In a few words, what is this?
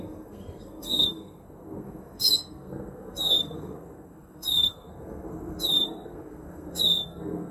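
siskin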